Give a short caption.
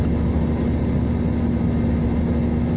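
Airliner cabin noise during the climb after takeoff: the jet engines and rushing air run steadily, with a constant low hum under the roar, heard from a window seat over the wing.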